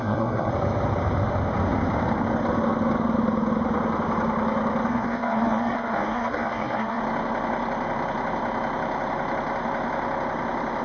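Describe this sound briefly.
Stadler Regio-Shuttle RS1 diesel railcars approaching and running close past.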